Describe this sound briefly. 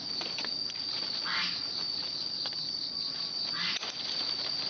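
Chorus of insects trilling steadily at a high pitch.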